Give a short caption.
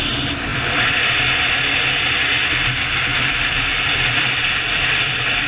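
Steady wind rush over the microphone of a BMW touring motorcycle cruising at road speed, with the engine's low drone underneath.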